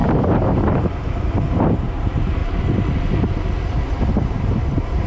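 Wind buffeting the microphone while riding: a steady low rumble with irregular gusty crackles and no clear pitch.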